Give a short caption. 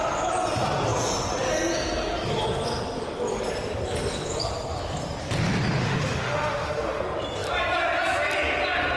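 Futsal players shouting and calling to each other over the thuds of the ball being kicked and bouncing on the hard court, all echoing in a large sports hall.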